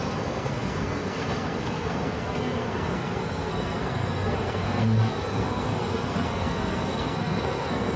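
Street trams passing close by: a steady rolling rumble from wheels on rail, with a thin, high, steady whine over it and a short low thump about five seconds in.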